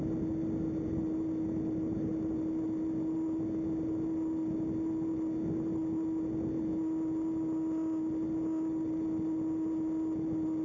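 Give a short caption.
Tower Hobbies .40 trainer's .40-size glow engine running at a steady high pitch.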